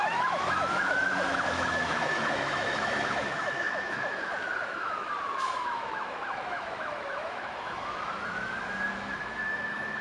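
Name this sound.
siren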